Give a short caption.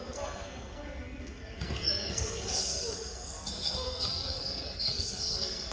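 Basketball game on a hardwood gym court: the ball bouncing, many short high sneaker squeaks, and players' voices calling out, echoing in the large hall.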